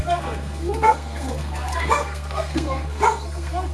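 A dog yipping and whining in short calls that rise and fall in pitch, mixed with people talking, over a steady low hum.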